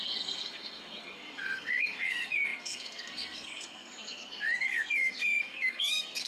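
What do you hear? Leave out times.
Songbirds singing.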